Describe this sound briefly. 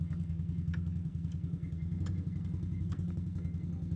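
Quad bike (ATV) engines running at low, steady revs as the quads crawl over a rocky track.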